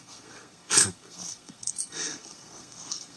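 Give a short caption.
A chihuahua scuffling against a stuffed toy elephant as it climbs onto it and humps it: quiet rustling and scuffling.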